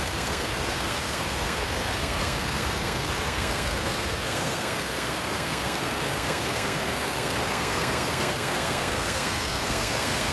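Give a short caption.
Steady hiss of compressed air from a drywall texture hopper gun.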